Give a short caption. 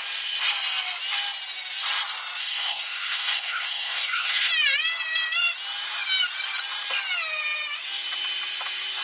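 Wire wheel on a power tool scrubbing surface rust off a steel body panel down to bare metal. Its whine wavers up and down all the way through as the load on it changes.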